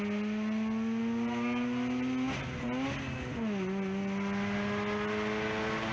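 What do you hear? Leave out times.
Mazda RX-8's Renesis 13B two-rotor Wankel rotary engine at full throttle through an Agency Power aftermarket exhaust, heard inside the cabin. The revs climb and drop at three upshifts.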